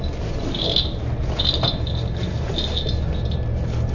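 A baby's rattle toy giving a few light, short jingles as it is handled and packed into a bag.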